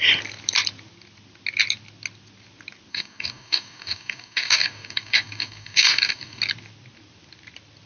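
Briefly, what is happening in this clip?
Plastic 3x3 speed cube being turned fast by hand: quick runs of clicking, clacking layer turns separated by short pauses.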